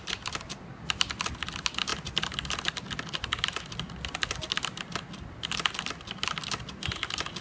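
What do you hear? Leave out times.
Fast, continuous typing on a mechanical keyboard with Cherry MX Brown switches: a dense stream of key clacks, broken by a few short pauses.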